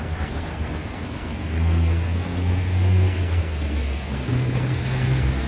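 Passing road traffic: a low engine hum that swells to its loudest in the middle, over a hiss of tyres.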